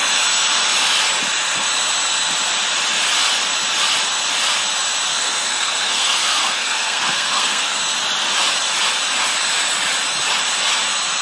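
Handheld hairdryer blowing steadily, a loud rush of air with a thin high whine, held close to a car badge to heat and soften its foam adhesive. It cuts off suddenly near the end.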